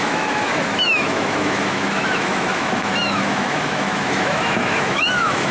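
Kittens mewing: a string of short, thin, faint mews, the loudest about a second in and again about five seconds in.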